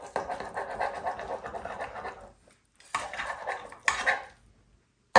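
A table knife scrapes against the bottom of a glass baking dish as it cuts through haddock fillets. There is a long scrape, then two shorter ones, then a sharp clink about five seconds in.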